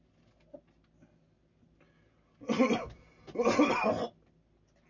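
A man coughing twice, the second cough longer than the first, with a few faint clicks around them.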